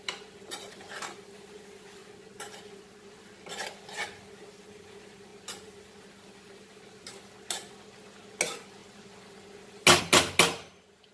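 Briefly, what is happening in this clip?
Metal spoon stirring wet red amaranth leaves and dal in a non-stick kadai: scattered scrapes and clinks against the pan.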